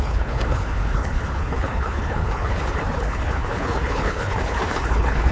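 Steady low rumble of distant road traffic, with an even noisy haze above it.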